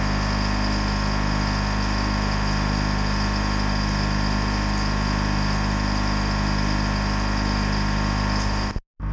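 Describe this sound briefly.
Diesel engines running steadily: the antique B61 Mack truck and the Lincoln 'Screaming Detroit' welder, powered by a Detroit Diesel two-stroke engine.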